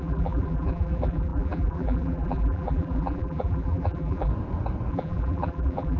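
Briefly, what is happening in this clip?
Car indicator ticking steadily inside the cabin, an even run of clicks over a low engine rumble.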